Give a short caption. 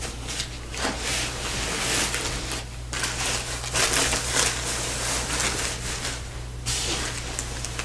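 Cloth rustling and rubbing as a plaid school-uniform skirt is handled and pulled into place, in uneven bursts.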